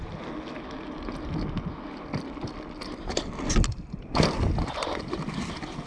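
Mountain bike rolling fast on asphalt: tyre rumble and rattle with wind buffeting the camera microphone, and a couple of loud thumps from bumps about four seconds in.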